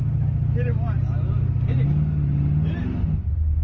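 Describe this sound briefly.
Steady low rumble of a car's engine and road noise heard inside the cabin.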